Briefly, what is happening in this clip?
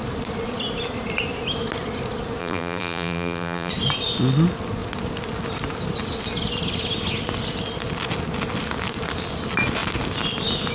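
A knife carving wood, giving short sharp clicks and scrapes.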